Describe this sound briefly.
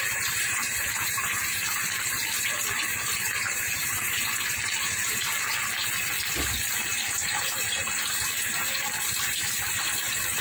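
Coconut-milk broth of ginataang tilapia simmering in a pot under bok choy leaves: a steady bubbling hiss with small scattered pops.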